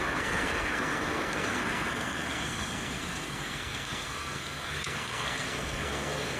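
Steady road and engine noise inside a moving car's cabin, with one sharp click about four and a half seconds in.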